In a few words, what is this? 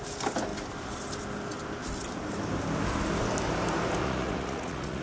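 car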